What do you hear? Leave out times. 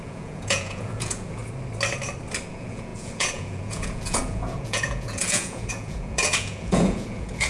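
Ice cubes clinking one by one into a stainless-steel cocktail shaker tin.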